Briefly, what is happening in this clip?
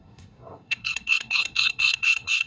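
Javan myna singing.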